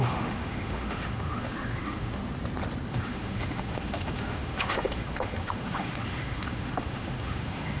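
Gillnet being hauled and cleared of fish in a canoe: scattered knocks, splashes and handling noises over a steady hiss, with a short burst of clattering about four and a half seconds in.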